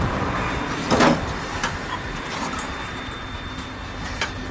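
Steel flat bar levering against the thin sheet-metal edge of a 1963 VW Beetle decklid, prying the panel up into line for welding: a short metallic clatter about a second in, then a few lighter clicks of metal on metal.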